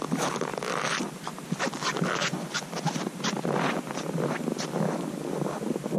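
Frozen lake ice cracking: a run of sharp snaps and ticks, then near the end a louder crack that rings on in a steady low tone.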